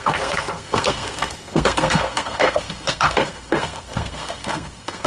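A dry cloth wiped over the plastic body of an Electrolux The Boss vacuum cleaner: a string of irregular short rubbing strokes and light knocks, thinning out after about four seconds.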